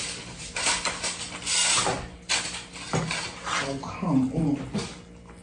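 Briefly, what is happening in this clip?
Crisp fried chicken breading crackling in irregular bursts as a piece is torn apart by hand.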